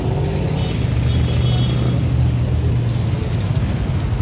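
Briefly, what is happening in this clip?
City street traffic, with the steady low hum of vehicle engines running close by.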